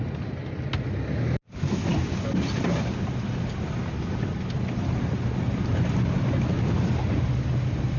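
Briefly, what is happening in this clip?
Steady engine and road rumble from inside a moving car on a rough dirt track, with wind on the microphone.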